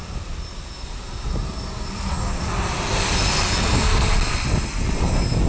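Electric RC airplane's brushless motor and propeller whining in flight, under heavy wind rumble on the microphone. It grows louder and brighter about two and a half seconds in.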